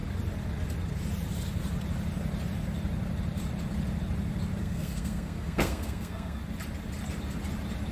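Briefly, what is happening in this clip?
Scania P truck's diesel engine idling steadily.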